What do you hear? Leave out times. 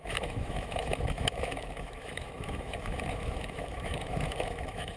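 Mountain bike riding fast over a dirt forest trail, heard through a camera mounted on the bike: a steady rumble of the tyre and air rushing past, with frequent short knocks and rattles as the bike hits bumps.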